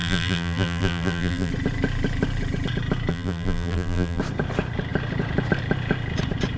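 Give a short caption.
Two-stroke paramotor engine, first running with a rough, pulsing beat.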